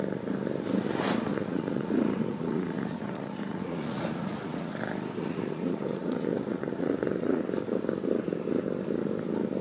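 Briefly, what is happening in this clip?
Ragdoll kitten purring steadily, close up, a continuous low pulsing hum.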